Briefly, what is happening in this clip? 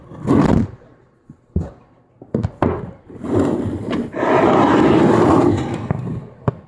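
Handling noise close to the microphone: several sharp knocks and scrapes.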